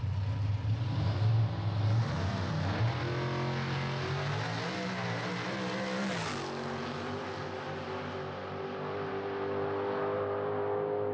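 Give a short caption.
Pro Stock drag-racing truck at full throttle down the strip, its engine pitch climbing and dropping in steps through the gear changes.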